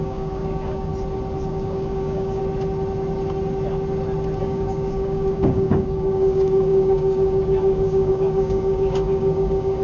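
Airbus A320's IAE V2500 jet engines heard from inside the cabin during taxi: a steady hum with a strong held tone over a low rumble. About six seconds in there is a short low thump, and then the hum grows louder and pulses in a regular beat.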